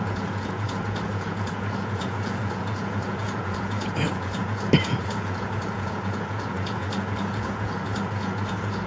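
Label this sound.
hum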